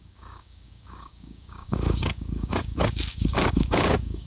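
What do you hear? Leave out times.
Domestic cat purring softly in a slow pulsing rhythm right at a clip-on microphone.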